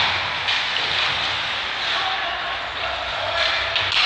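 Ice hockey game sound in the rink: a steady hiss of skates on ice and arena noise, with a few faint knocks and one sharp crack from the play about four seconds in.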